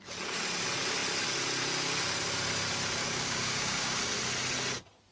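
Cordless drill running at steady speed for about five seconds, its bit cutting through a rivet in the steel end cover of a washing machine motor to free the cover. It starts about half a second in and cuts off suddenly near the end.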